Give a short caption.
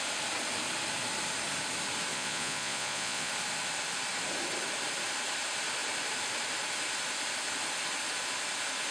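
Steady machine noise from a hydraulic vertical band sawmill and its automatic log carriage running between cuts.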